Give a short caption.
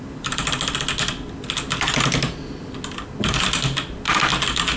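Typing on a computer keyboard.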